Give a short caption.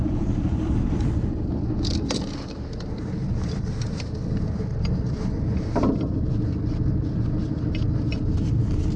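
Heavy truck diesel engines running steadily.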